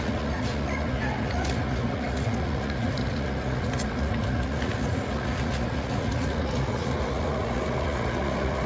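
Steady whirring hum of a plugged-in space heater's fan running, with faint small clicks and rustles over it.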